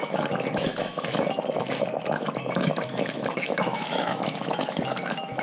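A wooden spoon stirring chicken pieces in a thick sauce in a stainless-steel pot, with scraping against the pot and many short clicks and clinks, some from a metal spoon knocking on the pot.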